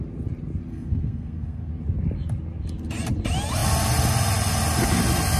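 Cordless drill spinning up about halfway through, then running at steady speed as it bores a screw hole into a fiberglass boat gunwale. Before it starts there is only a low rumble.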